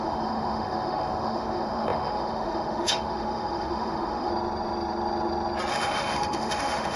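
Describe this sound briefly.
Einhell TC SB 200/1 bandsaw running with a steady hum, its blade cutting plywood in three spells.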